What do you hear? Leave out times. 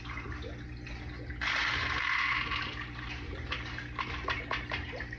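Scented aroma beads poured out of a mold into a plastic cup.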